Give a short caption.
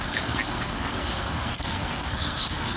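Thinning shears snipping the hair along an Australian Terrier's jaw: soft, irregular clicks of the blades. Small birds chirp briefly in the background.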